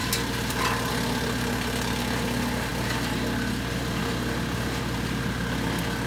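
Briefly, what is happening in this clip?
LS XR3135 compact tractor's diesel engine running steady, driving a three-point-mounted Woodland Mills PTO wood chipper as brush and grapevine are fed through it.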